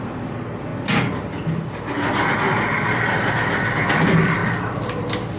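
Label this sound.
elevator door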